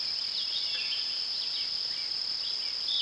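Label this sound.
insects and birds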